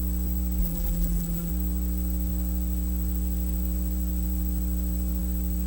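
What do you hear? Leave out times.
Steady electrical mains hum with its overtones and a faint high whine, unchanging throughout; no other sound.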